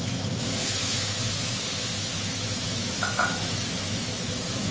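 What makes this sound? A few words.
frying food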